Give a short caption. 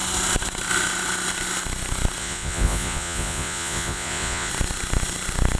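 Electric belt grinder running, its abrasive belt grinding a steel knife blade with a steady hiss.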